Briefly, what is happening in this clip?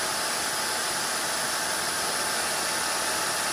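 Shaper Origin handheld CNC router running and cutting letters into wood, with its dust-extraction vacuum running through the attached hose. A steady, even whir with a thin steady whine.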